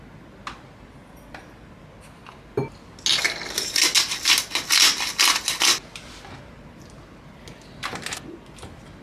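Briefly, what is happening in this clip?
Kitchen food-prep sounds.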